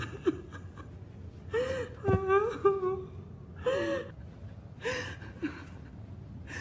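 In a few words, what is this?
child crying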